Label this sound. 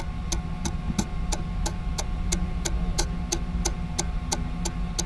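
ticking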